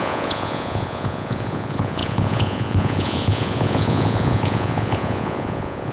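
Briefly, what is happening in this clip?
Basketball play in a gym.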